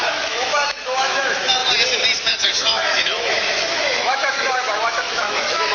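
A crowd of onlookers talking and calling out over one another, many voices overlapping with no single clear speaker.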